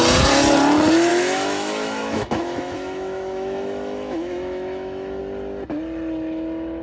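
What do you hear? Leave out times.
Cadillac CTS-V's supercharged V8 held at high revs on the starting line.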